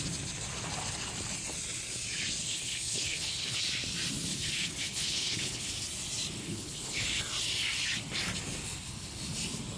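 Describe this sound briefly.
Aerosol can of foaming cleaner hissing in long sprays over a transmission case.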